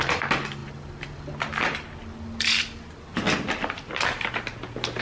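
A white packet handled and opened by hand: rustling and crinkling with scattered sharp clicks, a short hissing rasp about two and a half seconds in, then a busier spell of crinkling.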